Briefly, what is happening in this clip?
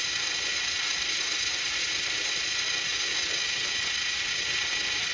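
Sony DVD/VHS combo's tape transport winding a videocassette at high speed: a steady mechanical whir with a high whine of several held tones over a hiss.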